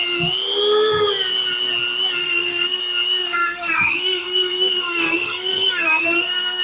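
An older Dremel rotary tool running at high speed with an abrasive buff, sanding a carved wooden claw-and-ball foot. Its steady whine sags in pitch a couple of times as the buff is pressed into the wood, over a rasping of abrasive on wood.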